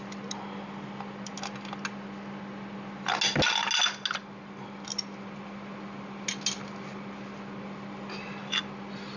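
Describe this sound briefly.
Small metal parts and tools clinking against each other and the engine casing during work on the scooter engine's water pump.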